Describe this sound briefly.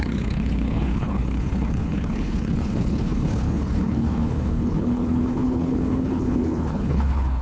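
Briggs & Stratton LO206 single-cylinder four-stroke kart engines running at racing speed, close together, with the pitch rising and falling as the karts speed up and slow through the corners.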